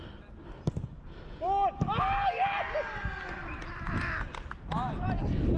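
Footballers shouting over a goal: several voices yelling at once from about two seconds in and again near the end, after a single sharp thud about a second in. A low rumble of wind and movement on the body-worn camera's microphone runs underneath.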